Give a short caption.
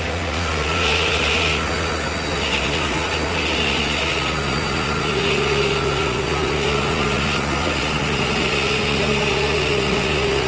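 Steady running noise of a parked Airbus A321 jet airliner heard at close range on the ramp: a low drone with several held tones and a hiss.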